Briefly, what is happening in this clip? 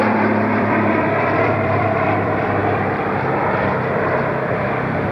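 Approaching locomotive heard from the platform, a steady engine drone with a low hum.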